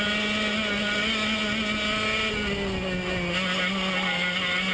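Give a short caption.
Racing kart's Swedetech HPV2 engine running under racing load, heard from on board.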